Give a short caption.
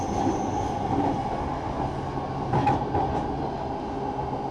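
Running noise of an electric commuter train heard from inside the carriage: a steady rumble and hum of wheels on rails, with occasional clacks as the wheels cross rail joints.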